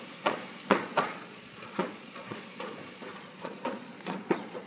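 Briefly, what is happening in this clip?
Grill Daddy steam brush scrubbing hot grill grates.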